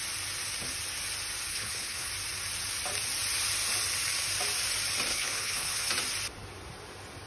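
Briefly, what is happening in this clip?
Broccoli florets sizzling in a hot pan, a steady hiss.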